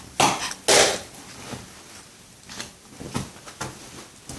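A Chihuahua and a Portuguese Water Dog play-fighting on a blanket-covered dog bed: scuffling of paws and bedding, with two sudden sharp sounds about half a second and a second in, the second the loudest, then quieter scuffles.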